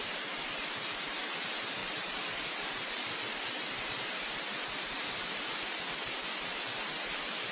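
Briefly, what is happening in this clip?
Loud, steady white-noise hiss, even and strongest in the highs.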